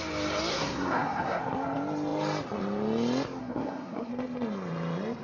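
Drift car's engine held at high revs, its pitch dropping briefly twice, while the rear tyres squeal and skid in a smoky drift.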